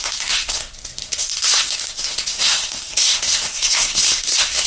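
Foil wrapper of an O-Pee-Chee Platinum hockey card pack crinkling and tearing as it is ripped open by hand, in about six sharp crackles spread across a few seconds.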